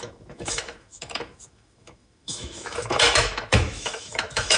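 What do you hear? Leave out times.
Hands pulling soft bread dough out of a stand mixer's metal bowl. Faint rustling comes first.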